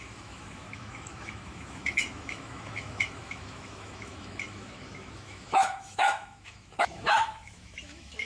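A dog barking four times in quick succession, starting about six seconds in, over faint high chirping.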